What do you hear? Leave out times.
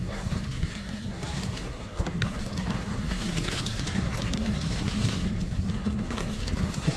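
Specialized Kenevo Expert e-mountain bike with a Fox 40 fork descending a rocky downhill trail: a constant rattle and clatter of tyres, fork and frame knocking over rocks, under a heavy wind rumble on the GoPro's microphone.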